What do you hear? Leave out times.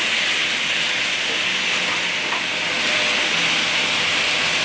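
Kato N-scale Amtrak ACS-64 model train running on its track, a steady hissing whir from the small motor and wheels.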